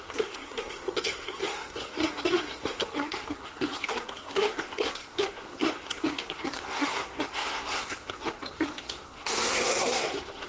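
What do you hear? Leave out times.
Close-up eating sounds of ramen: noodles slurped and hot broth sipped from a bowl, with a steady run of chewing between.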